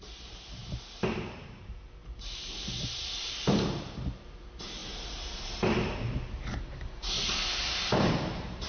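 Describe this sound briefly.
Ritter R875 SP pneumatic drawer box clamp in use: a series of about six thuds spread over the stretch, with bursts of compressed-air hiss between them.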